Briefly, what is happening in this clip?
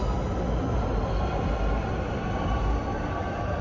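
Electric light-rail train running past close by: a steady rumble with faint high whining tones over it.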